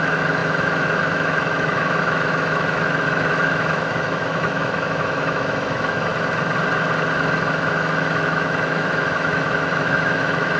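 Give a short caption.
Drilling machine's electric motor and spindle running steadily with a high whine, drilling a tapping hole to depth in gray cast iron.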